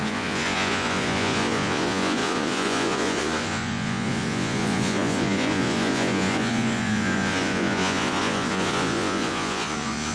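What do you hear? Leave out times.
Caterpillar bulldozer's diesel engine running steadily under load while its steel tracks clatter over a row of motorcycles, crushing them with a continuous crackle and crunch of breaking metal and plastic.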